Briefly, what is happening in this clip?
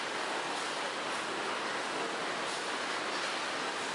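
Detergent packaging line running: belt conveyors and a vertical form-fill-seal bagging machine make a loud, steady mechanical din, with faint clicks now and then.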